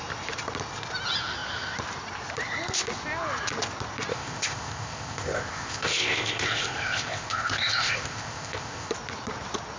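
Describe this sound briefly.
A basketball bouncing and being dribbled on an outdoor asphalt court, with sharp, irregular bounces and the thud of shots throughout.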